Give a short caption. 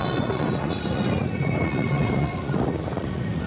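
Dense motorbike traffic running along a street.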